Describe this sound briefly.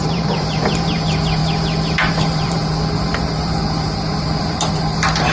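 Steady outdoor background of insects buzzing and a low steady hum, with a few short clicks and taps as a spin-on fuel filter is turned onto its head by hand.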